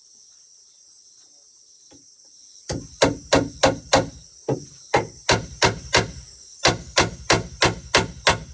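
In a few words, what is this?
hammer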